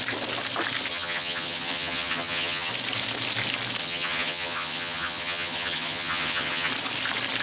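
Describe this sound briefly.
Battered whole fish deep-frying in a wok of hot oil: a loud, steady sizzle dense with tiny crackles.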